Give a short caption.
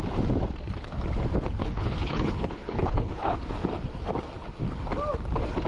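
Mountain bike descending a loose dirt trail: wind buffeting the handlebar camera's microphone over tyres crunching on dirt and the bike rattling and clattering over bumps.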